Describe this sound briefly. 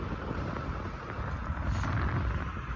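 Wind buffeting the microphone over a low, steady engine rumble, with a few faint ticks.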